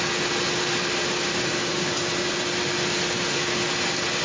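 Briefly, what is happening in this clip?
Cabin noise inside a LiAZ 6213.21 articulated city bus standing in traffic: a steady machine drone and hiss with one constant mid-pitched hum throughout.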